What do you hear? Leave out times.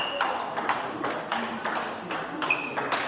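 Table tennis rally.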